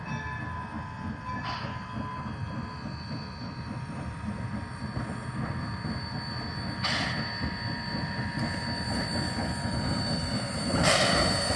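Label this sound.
steam train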